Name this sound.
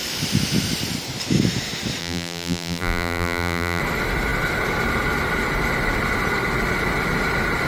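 van engine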